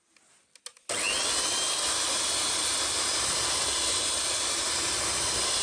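Electric hand mixer switched on about a second in, its motor whine rising briefly as it comes up to speed and then running steadily. Its beaters are whipping egg whites with sugar and lemon juice in a glass bowl.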